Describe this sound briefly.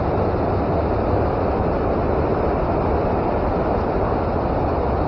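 Steady rushing of flowing spring-creek water, an even noise with no breaks.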